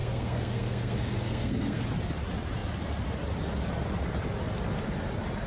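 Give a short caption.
Boat engine running steadily with a low drone.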